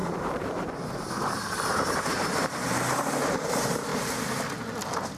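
Rally car driving fast past on a loose dirt and gravel track, its engine rising in pitch and tyres spraying gravel, with wind buffeting the microphone. It is loudest in the middle as the car passes close, then fades near the end as it pulls away.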